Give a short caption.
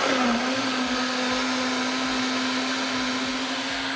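Countertop blender motor running at full speed, blending fruit, milk, ice cream and ice into a drink.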